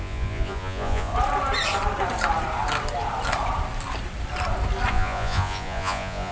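Chickens clucking, mixed with sharp clicks of chewing and crunching as raw vegetables and rice are eaten by hand.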